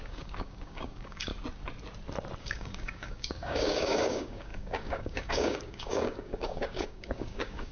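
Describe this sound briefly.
A person biting and chewing crispy fried food close to a clip-on microphone: continual crunching and wet mouth sounds.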